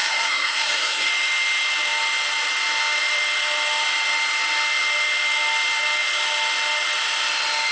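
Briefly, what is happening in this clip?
CNC router's 1.7 kW, 18,000 rpm spindle with a 10 mm cutter milling a PVC block: a steady high-pitched whine over the hiss of the cutting, running evenly without a break.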